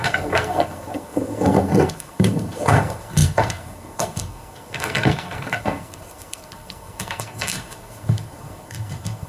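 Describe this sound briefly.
Plastic K'nex rods and connectors being handled and snapped together: faint, irregular sharp clicks with a few longer stretches of plastic rattling and rubbing.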